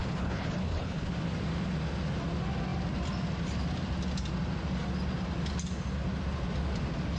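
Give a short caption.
Go-kart engine running steadily and loudly without a break, with a few faint clicks.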